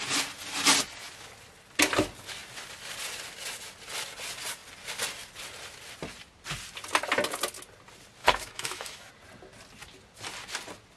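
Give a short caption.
Irregular rustling and crinkling of a white paper wrapping and a clear plastic food container being unpacked onto a wooden worktop, with scattered knocks and clicks.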